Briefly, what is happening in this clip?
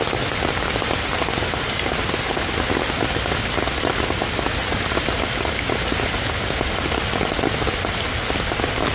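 Steady rain falling, with a dense patter of drops striking the ground, leaves and stones.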